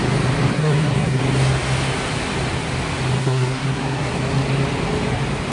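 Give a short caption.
Steady road traffic noise from a busy multi-lane avenue.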